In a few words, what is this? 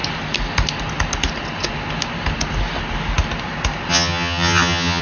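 keyboard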